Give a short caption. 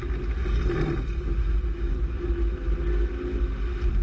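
BMW E36 328is straight-six engine heard from inside the cabin under load, its pitch rising and falling repeatedly with throttle and speed, over a steady low rumble and hiss of tyres on a wet track.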